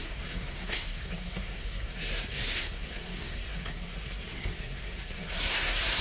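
Steady low outdoor rumble with a sharp click just after the start and a few short hissing rustles, the longest lasting about a second near the end.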